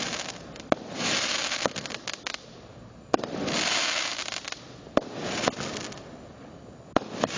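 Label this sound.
fireworks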